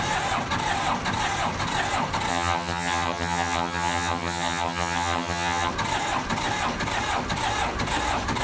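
Fiat 480 tractor's diesel engine running with an even, steady knock, while the injector nozzles are checked for a miss. The mechanic finds the fault to be a blown head gasket, not the injectors.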